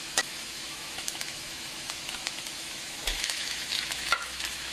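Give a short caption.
Food stir-frying in a steel wok: a metal spatula scrapes and clacks against the pan over steady sizzling oil.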